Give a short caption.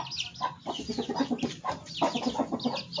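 Chickens clucking and chicks peeping without a break.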